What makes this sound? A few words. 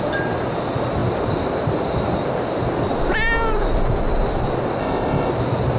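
sound effect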